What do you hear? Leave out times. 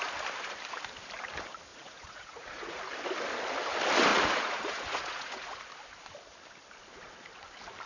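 Small sea waves washing onto a pebble beach.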